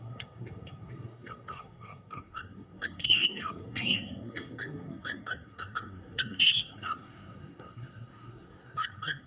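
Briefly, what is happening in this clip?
Four-month-old lutino cockatiel singing: runs of short, quick chirping notes with brief pauses in between, mixed with a few sharp clicks.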